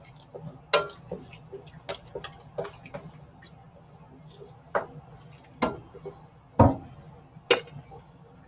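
A slotted spoon stirring cubed potatoes in broth in a stainless steel pot, knocking and scraping against the pan in irregular clicks and clacks, the sharpest knocks near the end as the spoon is set down.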